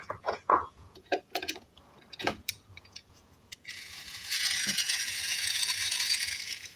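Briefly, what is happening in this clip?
Scattered clicks, taps and scrapes of a small screwdriver and hard plastic parts as a toy train engine is screwed back together.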